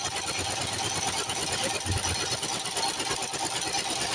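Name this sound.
factory machinery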